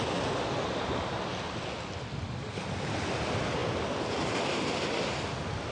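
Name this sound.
sea waves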